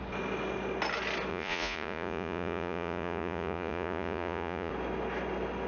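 A vehicle engine idling steadily, with two short rattles about one and one and a half seconds in.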